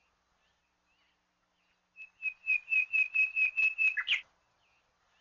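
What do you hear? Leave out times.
Bird chirping.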